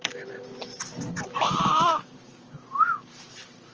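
A baby's high-pitched vocalising: a long, wavering squeal about halfway through, then a short rising-and-falling squeak near the end.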